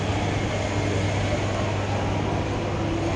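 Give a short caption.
Steady ambience of a large indoor shopping-mall atrium: a constant low hum with a faint wash of distant voices.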